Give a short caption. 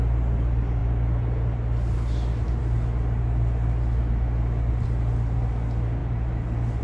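Steady low droning hum of room machinery over a constant noise bed, with a few faint light clicks.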